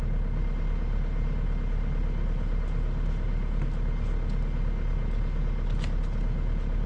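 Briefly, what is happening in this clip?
A heavy machine's engine idling steadily, with a few faint clicks over it.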